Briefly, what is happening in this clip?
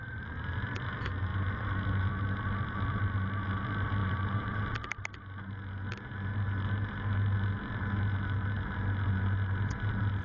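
Mountain bike rolling fast along a tarmac road, with wind rumbling over the handlebar camera's microphone. A whine that shifts in pitch comes and goes, with scattered clicks and rattles from bumps.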